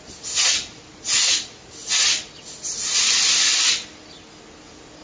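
Compressed-air blowgun hissing in short squirts into a boat speedometer's rubber pickup tube: three quick bursts, then a longer blast of about a second. The air pushes the speedometer needle up, a sign that the pickup line is clear.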